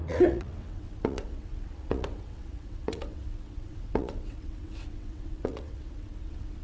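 Slow footsteps of hard-soled shoes on a wooden floor, about one step a second, over a faint steady hum.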